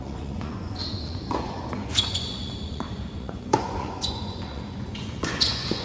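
Tennis rally on a hard court: rackets striking the ball and the ball bouncing, the sharpest hit about three and a half seconds in. Short high squeaks from tennis shoes on the court come between the strokes.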